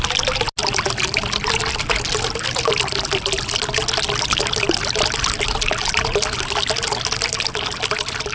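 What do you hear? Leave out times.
Small tabletop cement fountain running: thin streams of water pouring from spouts into bowls and into the basin below, a steady trickle and splash.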